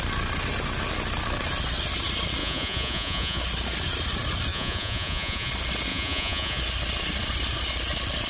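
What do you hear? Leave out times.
Vibrating mini ball mill running: a steady low hum from its vibrator motor under the dense rattle of manganese steel balls grinding dry quartz tailings inside the steel drum.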